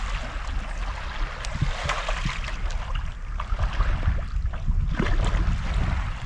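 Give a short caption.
Steady rush of flowing river water with a low rumble underneath, broken by a few faint clicks and knocks.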